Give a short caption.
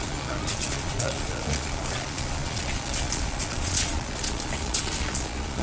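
Busy shop room tone: a steady low hum under indistinct talk, with scattered rustles and small clicks of plastic bags and goods being handled at the counter.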